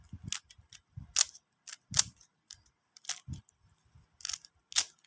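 Plastic Rubik's cube being turned quickly by hand: an irregular run of sharp clicks and clacks as the layers snap round, with some duller knocks.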